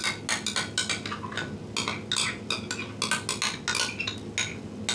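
A metal spoon clinking and scraping against a glass bowl as a thick mayonnaise-and-yogurt mixture is spooned out, in quick irregular taps that stop shortly before the end.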